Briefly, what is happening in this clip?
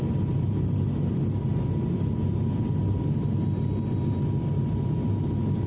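Steady engine drone of a passenger airliner heard inside the cabin: an even low rumble with a faint steady whine above it, unchanging throughout.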